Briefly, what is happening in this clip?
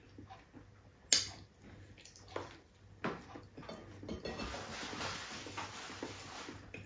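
Close-up eating sounds: a man biting and chewing a banana.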